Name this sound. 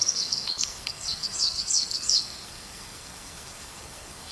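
songbird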